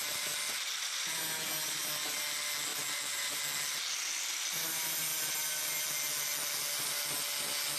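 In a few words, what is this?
angle grinder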